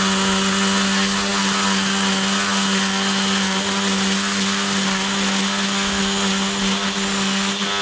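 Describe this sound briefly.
Cordless Makita power head trimming along a grass edge, its electric motor running at a steady high whine.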